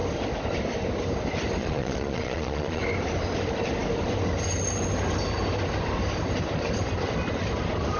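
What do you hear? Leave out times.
R68 subway train running along curved track into a tunnel, its wheels rumbling steadily.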